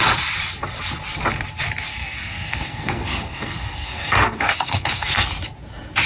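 Bone folder rubbing and scraping along paper, scoring fold lines, with paper handling and a few short light knocks in the second half.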